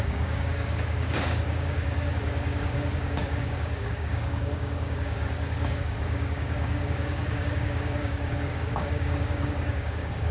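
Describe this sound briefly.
An engine idling steadily, a continuous low rumble with a few faint clicks.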